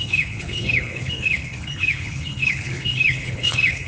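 A bird calling over and over, about two short notes a second, each a brief high note that drops quickly in pitch.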